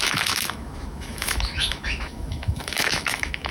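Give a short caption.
A plastic zip-top storage bag crinkling and rustling as hands press the air out of it, seal it and knead the cucumber slices and yogurt-miso marinade inside.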